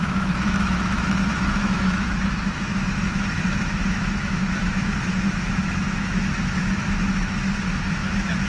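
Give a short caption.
Piper PA-18-150 Super Cub's four-cylinder Lycoming engine and propeller droning steadily in flight, with an even low hum and no change in power.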